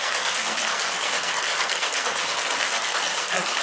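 Ice cubes rattling rapidly inside a stainless steel cocktail shaker being shaken hard, a dense, steady clatter.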